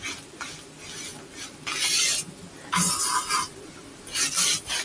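Watercolor paintbrush stroking wet paint across paper: faint brushing, three short strokes in the second half.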